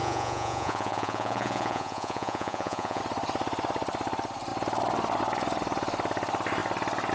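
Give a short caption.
Motorcycle engine running on a steep, winding mountain descent, swelling in loudness several times in short bursts.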